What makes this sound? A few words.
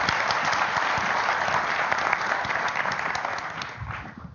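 audience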